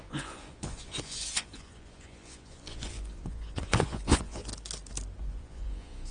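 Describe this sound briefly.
Plastic model-kit sprue being picked up and handled, with irregular light clicks, taps and rustles of plastic.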